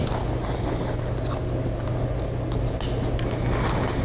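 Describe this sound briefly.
Backpack straps and nylon webbing being handled.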